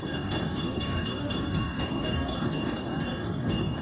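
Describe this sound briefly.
Canadian Pacific freight train passing through a grade crossing.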